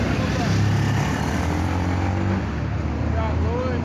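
Low, steady drone of diesel locomotive engines running out of sight, swelling about a second in and easing after two and a half seconds, with short high bird chirps over it.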